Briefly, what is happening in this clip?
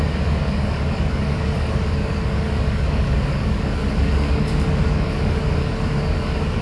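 Steady low rumble of outdoor street background noise, with a faint steady hum under it.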